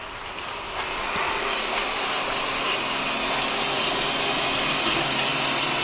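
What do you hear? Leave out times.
Steady machine-like rushing noise with a thin high whine and faint rapid ticking over it.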